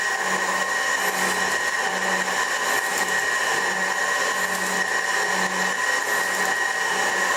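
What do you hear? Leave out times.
24-inch Värnamo metal shaper running through a planing cut on steel.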